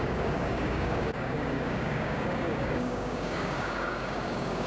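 Steady, dense mechanical noise of machinery running in a factory hall, changing abruptly twice, about one and a half seconds in and again about three seconds in.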